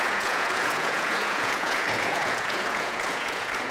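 Audience applauding, starting to die away near the end.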